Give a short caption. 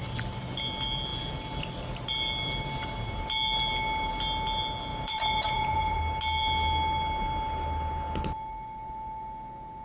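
Crickets trilling steadily in a high, unbroken tone.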